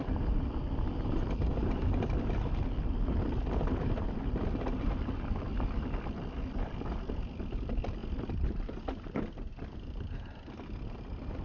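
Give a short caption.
Riding noise from an electric mountain bike on a rocky dirt trail: wind rumbling on the microphone and tyres rolling over dirt and rocks, with scattered knocks and rattles.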